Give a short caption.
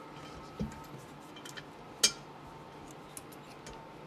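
Small metallic clicks and clinks of a bolt, washers and hand tools being worked into place while fitting an exhaust.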